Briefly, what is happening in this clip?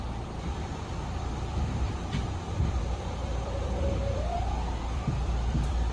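Electric train heard from inside the driver's cab as it pulls away from a stop. A steady low hum runs while it stands.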